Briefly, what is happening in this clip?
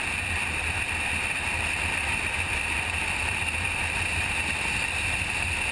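A motorcycle underway, its engine and the wind rushing over the microphone blending into a steady noise.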